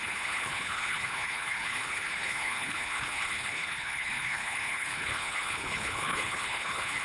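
Loud, steady rush of freefall air blasting over the camera's microphone during a tandem skydive.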